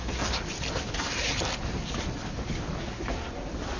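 Classroom noise of people moving about and settling into their seats: rustling, shuffling and scattered small knocks over a steady low rumble.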